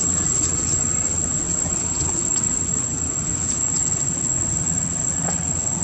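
A continuous high-pitched insect drone, typical of cicadas, over a steady low rumble, with a few faint crackles of dry leaves.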